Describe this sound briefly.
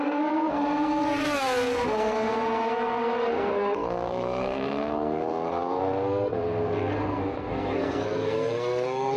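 Honda RC213V MotoGP bikes' V4 engines at racing speed, pitch climbing as they accelerate through the gears and falling away on braking and as they sweep past. Several passes are cut one after another.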